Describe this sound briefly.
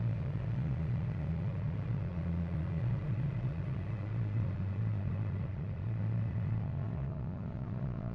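Ford Bronco heard from inside the cabin while driving on a wet, flooded highway: a low, steady engine and road hum over the hiss of tyres on the wet road.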